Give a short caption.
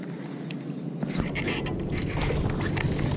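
Baitcasting rod and reel being worked from a boat.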